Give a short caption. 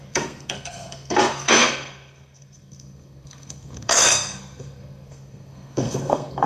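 Steel ladle clinking and knocking against a stainless steel pot and a bowl as soup is ladled out, in irregular strikes with a few louder ones. A faint steady low hum runs underneath.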